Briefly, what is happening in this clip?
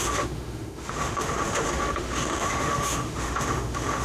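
Motor of a Hot Pursuit concealed-motion cat toy whirring as its wand sweeps around under the nylon cover, with scratchy swishing against the fabric.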